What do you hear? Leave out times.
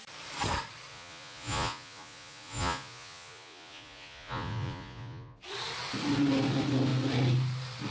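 4-inch angle grinder fitted with a 13 mm drill chuck on a converter nut, running at high speed while drilling a steel channel.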